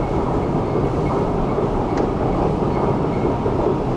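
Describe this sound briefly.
Metro escalator running as it carries a rider up: a steady mechanical rumble from the moving steps and drive.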